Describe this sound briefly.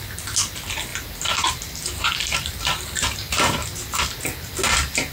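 Bobcat chewing raw chicken legs, crunching through the bones in a quick, irregular run of crunches and chews.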